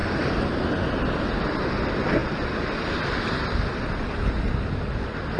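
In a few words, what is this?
ocean waves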